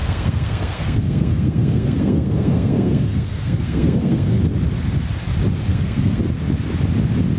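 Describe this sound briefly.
Surf crashing and churning over a rocky shore, heavily mixed with wind buffeting the camcorder microphone as a low rumble.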